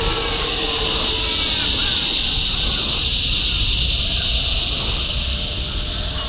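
Wind rumbling on the microphone, under a steady high-pitched hiss and a string of short, repeated bird chirps.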